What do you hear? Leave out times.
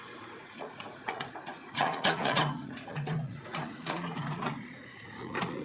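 JCB 3DX backhoe loader's diesel engine running steadily.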